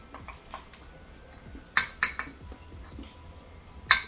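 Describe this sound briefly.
Light clicks and clinks of shellfish shells and a utensil against ceramic and glass dishes.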